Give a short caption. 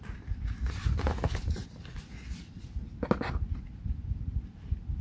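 Book-page paper being torn by hand: a string of short, crisp rips and crackles, with rustling and handling of the paper throughout.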